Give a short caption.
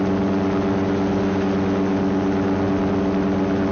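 Gyrocopter in flight: its engine and propeller running at a steady cruise power, a constant droning hum with air rushing past the leg-mounted camera.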